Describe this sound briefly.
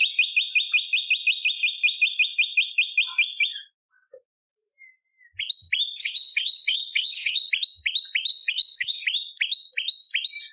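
Prenjak lumut singing.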